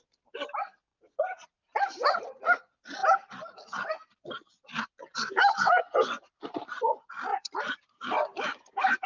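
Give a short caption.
Dogs barking in short, irregular barks while crowding to be handed their preventative chews.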